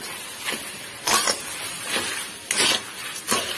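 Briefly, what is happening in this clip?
A metal spoon knocking and scraping against an aluminium kadai as it stirs sugar into a pan of jujubes.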